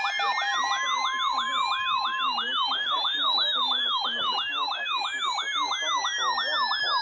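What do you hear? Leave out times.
Several weather alert radios sounding their alarms at once: a fast repeating warble, long tones sweeping down and up, a short steady alert tone and pulsed beeps. This is the radios alarming for an incoming weather warning.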